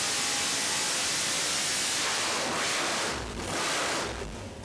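Carbureted 454 LSX V8 on an engine dyno, run hard: a loud, even roar heavy in hiss. It eases about two and a half seconds in, swells again briefly, then drops back toward an idle rumble near the end.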